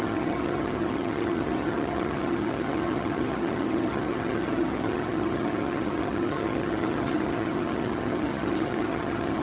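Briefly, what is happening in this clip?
Steady machine hum with a constant low tone over a faint even hiss, unchanging throughout.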